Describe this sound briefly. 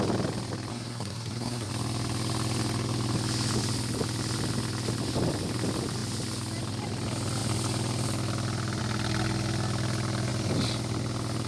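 A small boat's engine running steadily at cruising speed, a constant low drone, with wind and water noise washing over it in irregular gusts.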